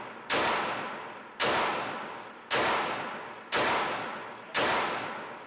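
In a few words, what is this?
pistol gunshot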